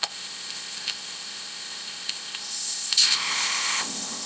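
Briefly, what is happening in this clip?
A few light clicks and a cluster of sharp knocks from handling the cast resin mold.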